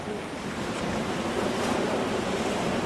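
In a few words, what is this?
ocean waves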